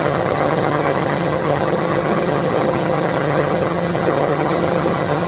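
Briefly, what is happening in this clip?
Diesel engine of a small NZR Tr-class shunting locomotive running steadily and loudly.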